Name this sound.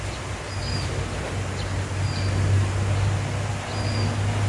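chirping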